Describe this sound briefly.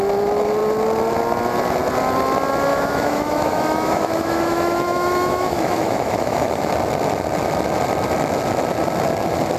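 Suzuki GSX750F's inline-four engine through a full straight exhaust, heard from onboard while riding at speed with heavy wind rush on the microphone.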